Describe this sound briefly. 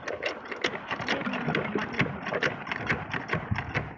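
A machine running with a fast, uneven clicking rattle.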